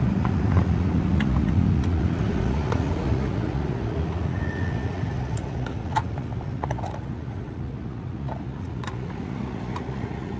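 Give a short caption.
A steady low rumble.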